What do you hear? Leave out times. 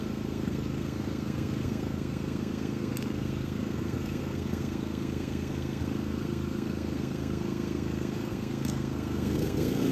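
Genmax GM3500iAED dual-fuel inverter generator engine running at a steady low speed.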